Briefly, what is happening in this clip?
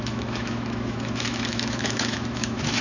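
Packaging crinkling and rustling in quick, irregular crackles as guitar kit parts are handled and unwrapped.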